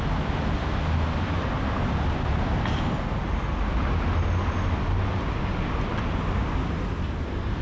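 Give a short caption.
Steady outdoor street noise, a low rumble of road traffic.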